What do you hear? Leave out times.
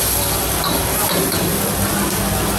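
Hawker-stall cooking noise: a steady low hum under a haze of kitchen sound.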